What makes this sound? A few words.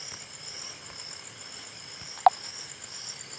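insects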